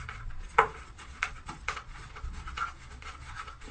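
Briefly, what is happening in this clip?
Irregular clicks, taps and scraping of a plastic bathroom wall light fixture being handled and fitted with a screwdriver.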